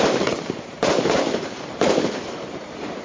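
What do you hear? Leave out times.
A 500-gram, 24-shot consumer firework cake firing: a fast string of launch thumps and aerial bursts, with three stretches of dense hissing from the bursting effects.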